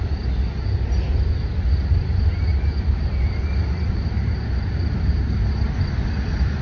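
Summer meadow ambience: a steady high-pitched drone of insects such as crickets, over a constant low rumble.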